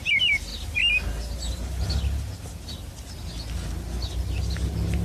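A few short, high bird chirps, three within the first second and another near the end, over a low rumble.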